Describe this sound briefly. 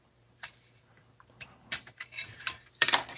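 Irregular plastic clicks and small knocks as a circuit board is unclipped from its plastic hold-down posts and lifted off a sheet-metal bracket.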